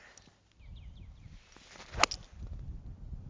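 A golf club striking a golf ball once, a single sharp crisp click a little past halfway, over a low rumble.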